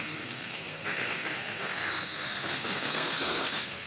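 Aerosol spray-paint can spraying with a steady hiss, easing briefly about a second in before carrying on.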